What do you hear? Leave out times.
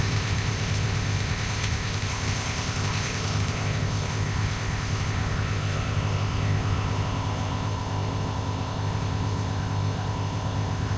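Engine of a drain jetting machine running steadily, with water rushing as the high-pressure jet works the drain.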